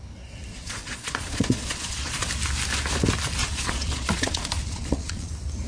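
Hands digging through damp potting soil and pulling potato plants and roots out of it: faint rustling and crumbling with many small scattered crackles and ticks, and a few sharper knocks.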